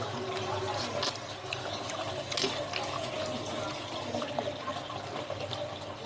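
Steady rush of running water in the background, with three sharp clicks in the first few seconds as mussel shells are handled.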